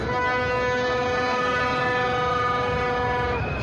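A horn sounding one long steady note for about three seconds, over the noise of a large crowd; another, higher note starts near the end.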